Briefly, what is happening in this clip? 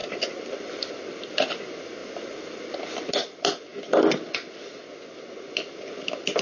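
Scattered small clicks and scrapes of a metal pick tool prying at the dial ring and screws of a metal sensor housing.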